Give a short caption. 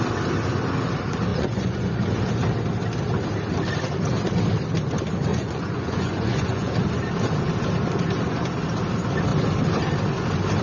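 Truck's diesel engine running under way, heard from inside the cab, its pitch shifting now and then with the throttle.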